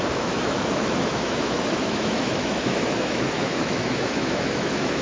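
Mountain creek rushing over rocks: a steady, loud rush of white water that cuts off suddenly near the end.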